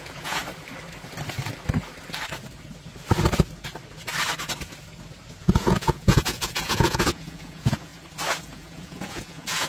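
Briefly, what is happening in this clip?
Steel shovel scraping and scooping through wet cement-and-sand mortar in a run of irregular scrapes and knocks.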